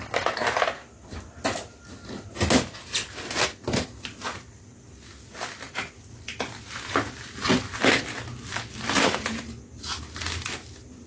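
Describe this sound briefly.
Plastic stretch wrap and packing tape being torn and crumpled off a wrapped engine part, irregular rustling with sharp crackles and snaps.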